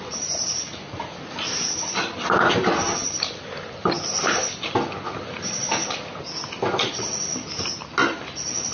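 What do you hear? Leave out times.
Close-up mukbang eating sounds from hand-eating rice and curry: irregular wet smacks, clicks and chewing.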